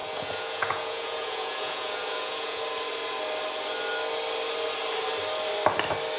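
Stand mixer motor running steadily, its dough hook slowly kneading yeast dough, with a low whine of a few held tones. Two light knocks, about a second in and just before the end, the second the sharpest sound.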